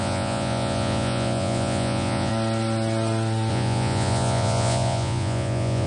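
Petrol backpack brush cutter running at full throttle while cutting grass, a steady high-pitched engine whine. The pitch dips slightly about five seconds in and begins to fall as the throttle eases at the very end.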